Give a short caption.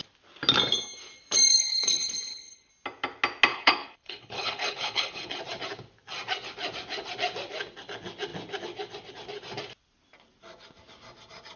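A small chisel struck with a hammer against a bronze casting, in runs of quick, sharp metallic taps that cut away casting fins and flashing.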